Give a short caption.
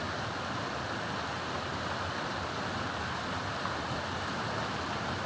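Steady rushing of flowing river water, an even noise that holds at one level throughout.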